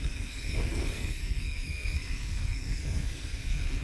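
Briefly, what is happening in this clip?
Mountain bike descending a dirt trail at speed, heard from a camera on the rider: wind buffeting the microphone and tyres on loose dirt, with sharp knocks from the bike over bumps and a steady high buzz.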